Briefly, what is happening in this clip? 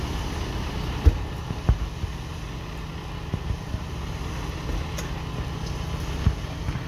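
Large emergency vehicles' engines idling, a steady low hum throughout.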